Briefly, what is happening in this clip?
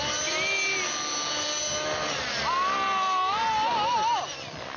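Radio-controlled model helicopters flying, their engines and rotors making a steady high-pitched whine that bends up and down in pitch as they manoeuvre.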